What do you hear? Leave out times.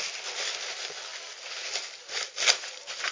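Woven plastic sack packaging crinkling and rustling as it is pulled open and off a parcel by hand, with irregular sharp crackles throughout.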